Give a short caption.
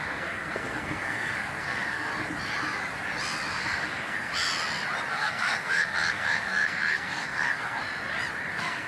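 Wetland bird chorus.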